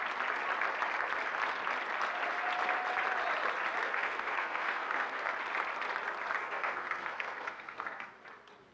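Audience applauding, a dense, steady patter of many hands clapping that dies away near the end.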